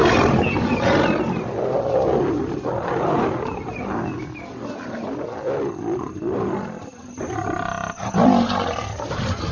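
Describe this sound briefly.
Night insects chirring steadily.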